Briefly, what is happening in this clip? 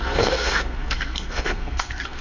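Close-miked wet chewing and lip smacking of a person eating braised carp, picking the flesh off the bones, with many small clicks and a few longer, louder mouth noises now and then.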